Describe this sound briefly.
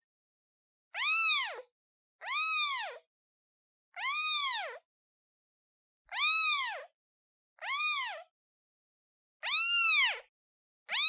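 Kitten meowing over and over.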